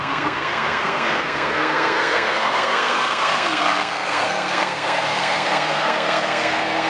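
Drag-racing cars accelerating hard down the strip, engines at full throttle with the pitch climbing, dropping at a gear change about three and a half seconds in, then climbing again.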